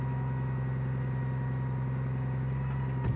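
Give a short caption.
Log truck's diesel engine running steadily as it drives the truck-mounted knuckleboom loader unloading logs, a constant hum with a strong low tone.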